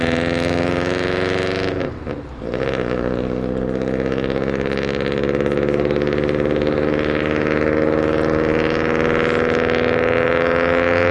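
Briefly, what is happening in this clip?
Modified Subaru Impreza flat-four engines revving and accelerating away, the pitch climbing and dropping through several bursts of throttle.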